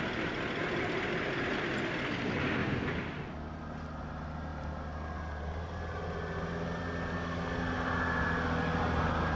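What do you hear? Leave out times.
Four-wheel drives on a gravel track.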